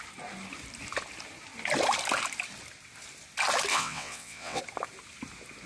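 A hand squelching and sloshing in shallow muddy water, with two louder splashes, about one and a half and about three and a half seconds in.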